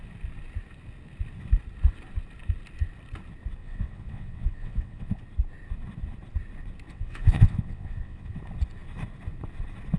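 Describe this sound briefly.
Wind buffeting the microphone and riding noise from a bicycle moving at speed, a continuous low rumble. Sharp knocks and rattles come from bumps.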